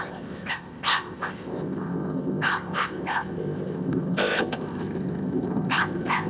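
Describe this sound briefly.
Dog barking excitedly and repeatedly while running an agility course: dozens of short, sharp barks in irregular bursts, over a steady low hum.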